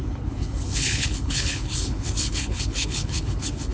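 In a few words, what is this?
napkin rubbing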